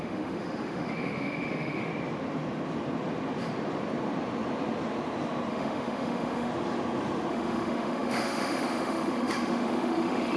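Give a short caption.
Toei 10-300R series electric multiple unit pulling into the station, its running noise growing louder as it approaches.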